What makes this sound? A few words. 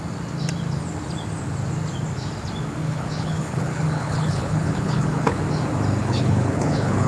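chirping animal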